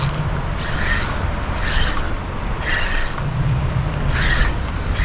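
Fishing reel working in short mechanical bursts, roughly one a second but uneven, while a hooked fish is fought on the line. A low steady rumble runs underneath.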